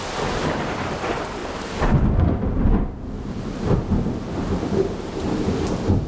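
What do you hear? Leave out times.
Thunderstorm: steady rain pouring down.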